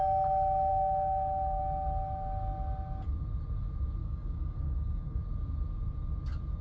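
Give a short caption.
Alstom X40 electric multiple unit running along the line: a steady low rumble with a faint constant whine and a few light clicks.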